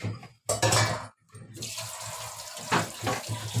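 Tap water running into a stainless steel sink while steel dishes are rinsed. It starts with a few short splashes and clatters, settles into a steady flow of running water from a little under two seconds in, and has a single sharp clank about three seconds in.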